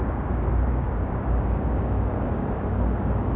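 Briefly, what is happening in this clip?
Steady low rumble and hiss of outdoor ambient noise, with no distinct events.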